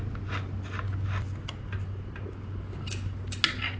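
Light, irregular metal clicks and ticks of a flat pedal being threaded into a mountain bike crank arm, over a steady low hum.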